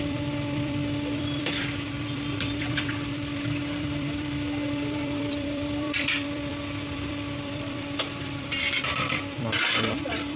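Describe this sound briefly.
A wire spider strainer and metal utensils scrape and clink against large steel cooking pots as rice is scooped and turned.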